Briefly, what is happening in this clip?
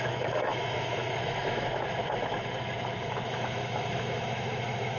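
Underwater ambience heard through a waterproof camera housing resting in a crab trap: a steady muffled hiss over a low hum.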